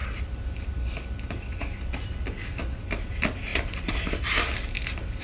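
Running footsteps of athletic shoes on concrete: a quick run of short slaps that grows loudest about three and a half to four and a half seconds in as the runner comes close, then fades as he runs off again.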